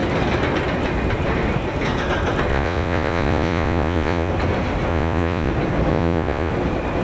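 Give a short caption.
Dive roller coaster train climbing a chain lift hill.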